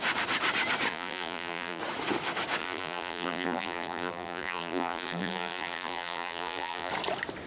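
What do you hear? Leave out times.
Hand-washing in shallow river water: a run of fast, even rubbing strokes.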